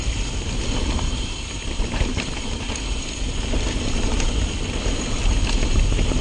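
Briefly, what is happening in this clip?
Mountain bike riding fast down a dirt singletrack: tyres rolling over dirt, with the bike rattling and knocking over bumps and a heavy rumble of wind on the microphone.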